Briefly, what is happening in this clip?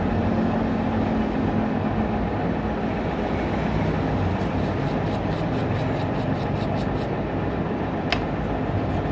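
Steady low background rumble.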